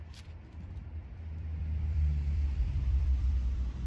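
A low rumble that swells from about a second in to its loudest near the end, with a hiss rising along with it, and a single sharp click just before half a second in.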